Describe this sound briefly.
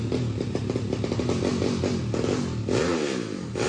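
A 300 cc Honda drag-race motorcycle engine runs loudly with a rapid clattering beat.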